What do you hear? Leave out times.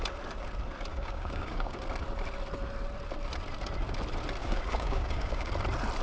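Electric dirt bike being ridden on a rough dirt trail: a faint motor whine that rises and falls with speed, under a heavy wind rumble on the microphone, with scattered knocks from the bumpy ground.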